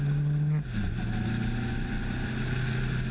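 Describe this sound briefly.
Suzuki GSX1250FA's 1255 cc inline-four engine running under way.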